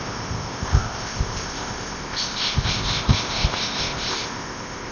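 Small electric motor and propeller of a homemade toy RC aeroplane running with a thin, steady high whine and a faint pulsing flutter, over scattered low bumps. A sharp click near the end.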